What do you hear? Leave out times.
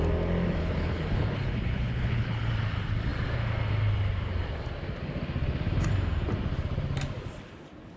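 A Honda PCX 125 scooter's single-cylinder engine and road noise while riding, largely covered by heavy wind buffeting on the microphone. The noise stays loud and steady.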